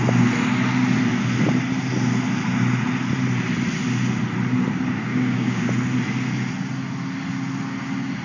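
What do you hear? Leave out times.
Steady low drone of diesel silage machinery at work.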